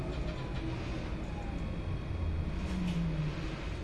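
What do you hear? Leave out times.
Cologne light-rail tram heard from inside while in motion: steady rumble of the wheels on the rails.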